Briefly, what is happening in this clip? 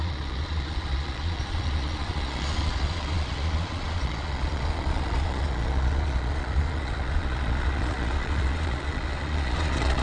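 A pair of Class 37 diesel locomotives with English Electric V12 engines running past slowly with a steady low rumble.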